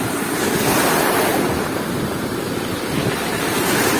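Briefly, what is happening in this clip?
Rough Black Sea surf washing in and out over a stony, pebbly shallows, rising and falling in about three surges as the waves run in.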